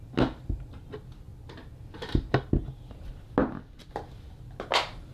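Clear acrylic stamp block with a photopolymer stamp tapped onto an ink pad and pressed onto cardstock: a handful of short, sharp taps and clicks, the loudest about half a second in, about three and a half seconds in and near the end.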